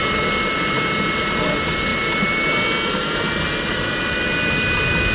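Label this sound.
glider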